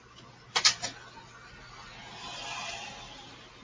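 Tarot cards being handled: two quick sharp flicks a little under a second in, then a soft swish of a card sliding off the deck around the three-second mark.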